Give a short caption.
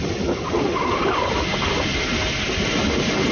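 Motorboat under way, with wind on the microphone and water noise.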